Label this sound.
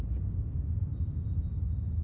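car interior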